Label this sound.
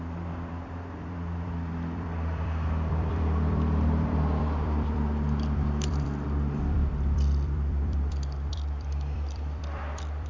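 vehicle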